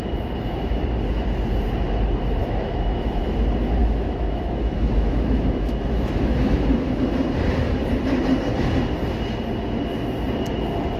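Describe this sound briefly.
Taipei Metro C321 train heard from inside the car.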